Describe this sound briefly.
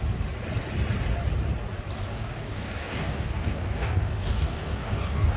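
Wind buffeting the microphone as an uneven low rumble, over the running of outboard boat motors and water at the dock.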